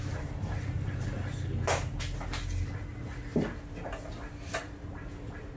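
Three sharp clicks and taps from hands working inside a plywood subwoofer cabinet, over a low steady rumble that fades out about halfway through.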